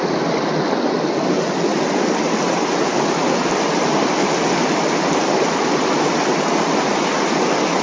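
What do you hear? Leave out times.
Steady rushing of a river's flowing water.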